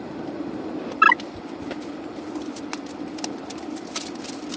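Steady low hum from a running Bambu Lab H2 3D printer. About a second in, a short loud chirp falls in pitch. Later come scattered light clicks and crinkles as the cut sticker sheet is handled.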